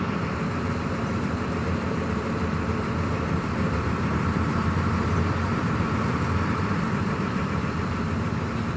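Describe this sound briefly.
Cabin noise inside a moving intercity bus: the diesel engine's steady drone under road noise.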